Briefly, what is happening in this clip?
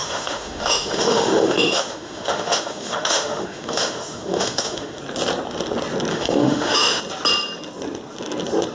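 Irregular light clinks and knocks, like dishes and cutlery being handled, with faint voices at times.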